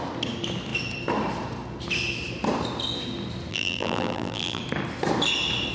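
Tennis rally on a hard court: rackets striking the ball in turn, about five hits roughly a second and a half apart, with short high squeaks of rubber-soled shoes between the hits.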